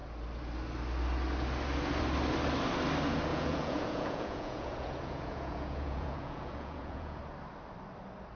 Leliūnai, Lithuania, traffic
just heavy traffic...